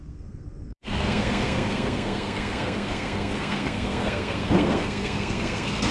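Steady rushing of water that starts abruptly about half a second in, after a short quieter stretch, with a faint steady low hum under it.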